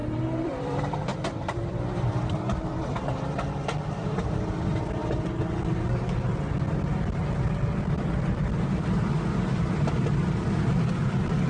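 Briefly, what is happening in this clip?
Car engine at full throttle on a highway, heard from inside a car.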